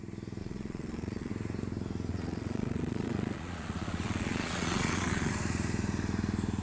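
Supermoto on a Honda CRF250 frame with a Yamaha Vixion single-cylinder four-stroke engine, running as it is ridden toward the listener. The engine note dips briefly about three and a half seconds in, then grows steadily louder with a hiss rising over it.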